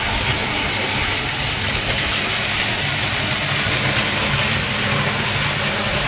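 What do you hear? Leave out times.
N gauge model steam locomotive running round the layout: a steady whir and hiss from its small motor and wheels on the rails.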